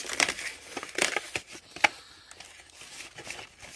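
A small cardboard box being opened by hand: irregular rustling and crinkling of cardboard and packaging, with a sharp snap about one and a half seconds in.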